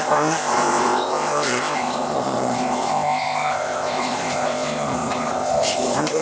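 A large-scale RC off-road buggy's small two-stroke petrol engine running at a steady idle, with quick throttle blips that rev it up and drop back, once early and again near the end.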